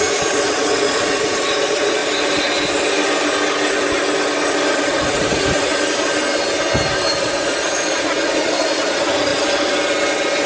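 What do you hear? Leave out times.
Horizontal band sawmill cutting lengthwise through a large log: the band blade running through the wood makes a loud, steady sawing noise.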